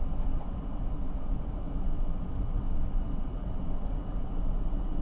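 Steady rumble and hum of an R32 subway car, with a faint high steady tone running through it.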